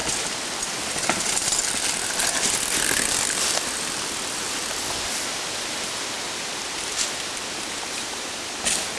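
Mountain bike tyres rolling over a dry dirt trail covered in leaf litter as riders pass, a crackly rustling noise that swells about one and a half seconds in and again near the end. A few short, sharp knocks from the bikes come through along the way.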